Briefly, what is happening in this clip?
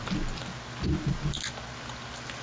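Close-miked eating sounds: biting and chewing home-fried french fries.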